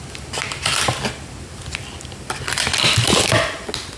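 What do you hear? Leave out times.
Thin plastic packaging handled by hands: a plastic tray crinkling and clicking as small mermaid-tail glitter pots are pried out of it. The sound is a string of sharp clicks with a few longer crackly stretches.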